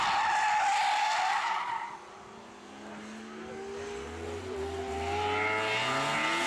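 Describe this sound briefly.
Drift cars' engines revving up and down repeatedly as the cars slide sideways through a corner, with tyres squealing and skidding.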